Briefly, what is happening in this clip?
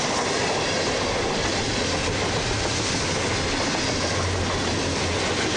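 Freight cars (boxcars, covered hoppers and gondolas) rolling past at close range: a steady, loud rumble, with steel wheels clattering on the rails.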